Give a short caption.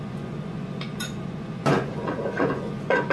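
Metal kitchenware clinking.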